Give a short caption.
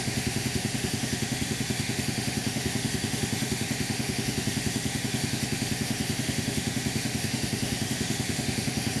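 Band sawmill's engine running steadily without cutting, an even mechanical hum with a fine regular pulse.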